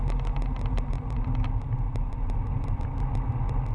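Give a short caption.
Wind buffeting the microphone of a bike-mounted action camera, with road and tyre rumble from a road bike riding in a pack of cyclists. The low rumble is loud and steady, with a few sharp clicks scattered through it.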